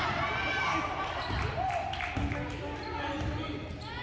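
Basketball game sounds on a hardwood gym court: the ball bouncing during play, with players and spectators calling out over it.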